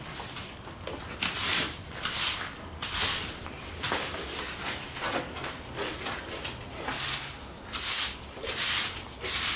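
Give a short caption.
Dry leaves rustling and crunching in short bursts.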